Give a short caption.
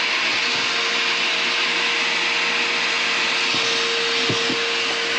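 Bissell SpotClean Pro portable carpet cleaner's suction motor running.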